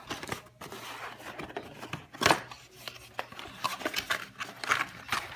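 Small cardboard box being handled and opened, its card flaps and sleeve scraping and sliding against each other as the inner tray is pulled out, in short irregular rasps. One sharper, louder rasp comes about two seconds in.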